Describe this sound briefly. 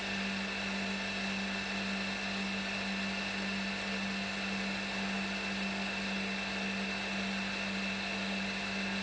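CNC milling machine spindle running at a steady speed, a constant hum with a high whine, as an end mill cuts flats on a metal headphone jack plug.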